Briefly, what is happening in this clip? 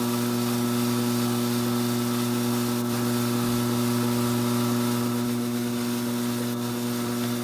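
Strauch Mad Batt'r electric drum carder running, its motor giving a steady, unchanging hum.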